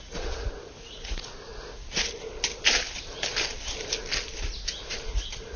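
Footsteps through forest undergrowth: irregular crackles and rustles of dry leaf litter, twigs and brushed vegetation underfoot, over a faint steady drone.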